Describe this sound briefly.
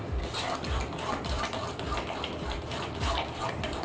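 Steel ladle stirring thick palm-fruit batter in a metal kadai, scraping along the pan and clinking against its sides at irregular moments as semolina is mixed in.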